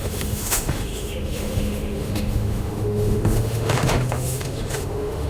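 Cardboard box flaps and a cardboard insert being opened and handled: scattered rustles and scrapes, with the sharpest cardboard knock about four seconds in.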